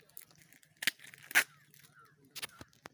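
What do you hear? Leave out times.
Parcel packaging being torn open by hand: a few short, sharp rips of paper and plastic wrapping.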